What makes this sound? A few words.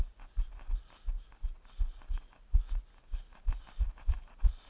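footsteps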